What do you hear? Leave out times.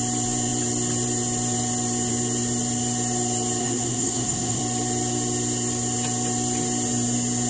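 A steady low electrical hum with a faint high hiss, unchanging throughout.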